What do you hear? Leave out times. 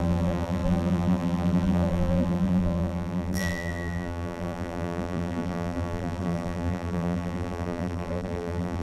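Inside a Comeng electric suburban train carriage.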